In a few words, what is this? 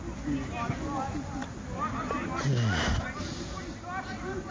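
sigh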